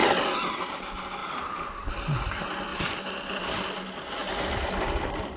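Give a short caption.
Front-wheel-drive RC drag car doing a burnout while held in place: its brushless electric motor whines at a steady high pitch at full throttle as the front tires spin on the asphalt to heat them.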